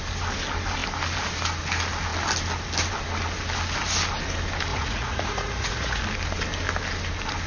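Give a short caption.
Latex gloves rubbing and crinkling on the hands.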